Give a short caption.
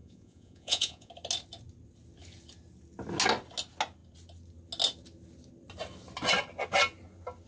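Metal clinks and knocks as valve cover bolts are taken out by hand and the valve cover is lifted off a pushrod engine's cylinder head: scattered sharp clicks.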